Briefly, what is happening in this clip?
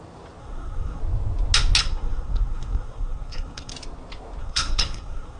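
Ratcheting torque wrench clicking in uneven spells as the LS1's rocker arm bolts are retorqued to 22 foot-pounds, with a few dull knocks of the tool against the engine.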